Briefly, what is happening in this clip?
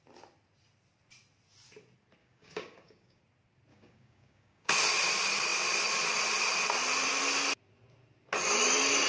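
Miyako BL-152 blender's dry-mill cup grinding coriander seeds.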